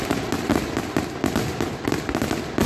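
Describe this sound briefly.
Fireworks display: aerial shells launching and bursting in rapid, near-continuous volleys of bangs.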